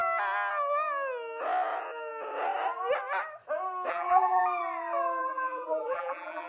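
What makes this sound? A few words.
dog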